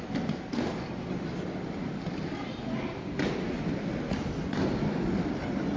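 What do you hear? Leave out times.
Roller-rink noise: a steady rumble of skate wheels under background voices, broken by a few sharp knocks and thuds.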